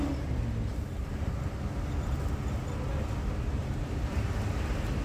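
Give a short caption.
Inside a moving coach bus's cabin at highway speed: steady low engine and road rumble.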